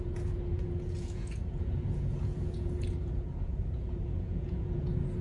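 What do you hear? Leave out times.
Steady low drone of the ferry's engines inside the ship.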